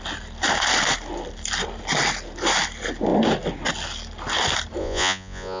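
Footsteps crunching on dry leaf litter and debris, about eight irregular steps.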